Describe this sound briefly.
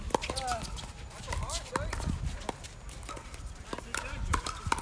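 Pickleball paddles hitting a hollow plastic ball: sharp pops scattered irregularly, from the near court and the courts around it, over the chatter of players' voices and a low rumble.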